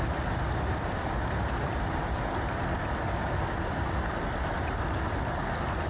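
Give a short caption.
Steady wind rumbling on an action-camera microphone.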